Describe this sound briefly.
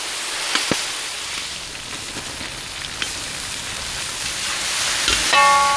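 Chunks of meat sizzling steadily in a wide metal pan over a fire, with a few sharp pops of spitting fat.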